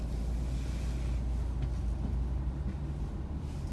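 Car idling at a standstill: a steady low rumble with a faint hiss of traffic above it.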